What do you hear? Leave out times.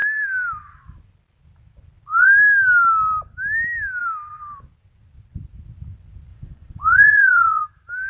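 Amazon parrot whistling: a few short and held whistled notes.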